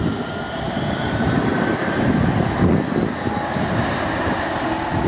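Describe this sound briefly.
Kassel RegioTram light-rail unit 452 709 running past close by.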